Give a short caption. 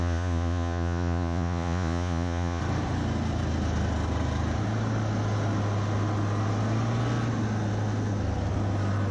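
Snowmobile engine running, heard from on board the moving machine, its pitch stepping up and down several times as the throttle changes, over a steady rush of track and wind noise.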